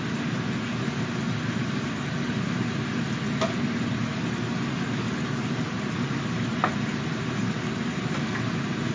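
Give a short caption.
Steady kitchen hum and rush of a range hood fan and a gas burner under a wok of bottle gourd simmering in water, with a few light clicks of utensils on the counter.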